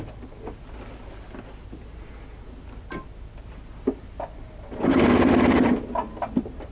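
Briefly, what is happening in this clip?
Home sewing machine stitching free-motion embroidery.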